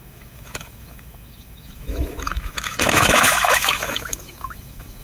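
A rohu splashing and thrashing in the water as it is put into a mesh keep net: a burst of splashing about three seconds in, lasting about a second and dying away.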